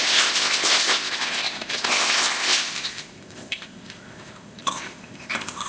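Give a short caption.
Foil-lined Flaming Hot Cheetos bag crinkling loudly as it is pulled open and torn down to lie flat.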